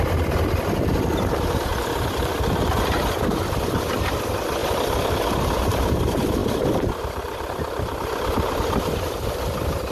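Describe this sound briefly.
Vehicle driving slowly along a rough dirt track, its engine running and body rumbling.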